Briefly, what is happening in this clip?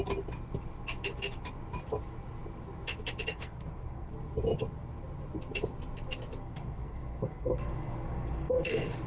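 A utensil clinking and scraping against a glass jar and a stoneware crock as sauerkraut is spooned into the jar, in irregular sharp clicks and clinks. Mixed in is the clicking of the camera's autofocus, which the uploader blames for the weird clicking heard through the video.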